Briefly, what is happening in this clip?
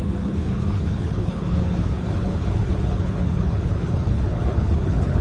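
Embraer 175's twin GE CF34 turbofan engines running at taxi power, heard from the cabin over the wing as a steady hum.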